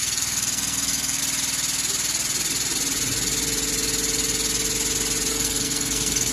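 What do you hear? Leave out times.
Powered shop press running with a steady hiss.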